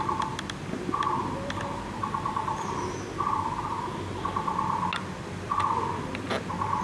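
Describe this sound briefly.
A bird calling over and over in a steady rhythm.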